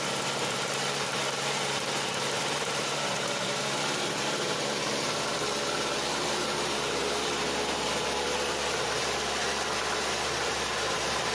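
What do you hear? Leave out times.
Small portable gasoline generator running steadily while powering a lit light bulb, the engine freshly restored and fitted with a new carburettor.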